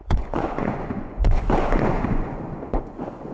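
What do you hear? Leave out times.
A quick string of explosive bangs: a few small pops.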